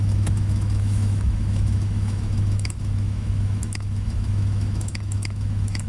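Several sharp clicks of a computer mouse and keyboard over a steady low hum.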